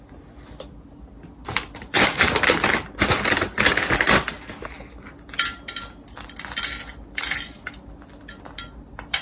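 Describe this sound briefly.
Packaging rustling and crinkling in several loud bursts as granola and nuts are shaken out and sprinkled onto a plate, with small clicks of pieces landing. Later there is a faint, even ticking.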